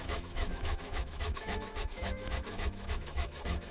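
Round chainsaw file rasping across the cutter teeth of a Stihl .325 Oilomatic chain on a Stihl MS 261 C, in a rapid, even run of short strokes.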